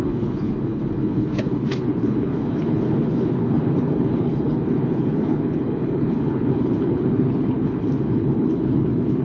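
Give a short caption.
Cabin sound of a BMW 220d Gran Coupe at motorway speed: a steady drone of road noise and the four-cylinder diesel.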